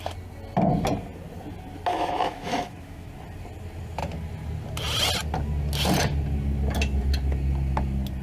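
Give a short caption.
Socket ratchet on a swivel extension turning an engine mount bolt, with metal clicks, clinks and scrapes of tools against the bolt and mount.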